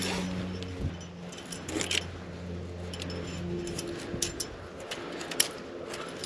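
Metal climbing gear on a harness rack, carabiners and cams, clinking and jingling in short irregular clicks as a trad climber moves up a crack, over a low steady hum.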